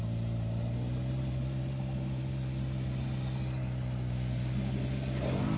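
Off-road vehicle engine running at steady revs, a strong even drone. A voice starts near the end.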